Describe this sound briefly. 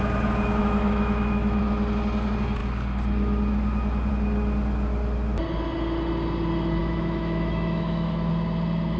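Flatbed (rollback) tow truck running its bed hydraulics, the engine held at a raised, steady hum while the deck is tilted and slid back for loading.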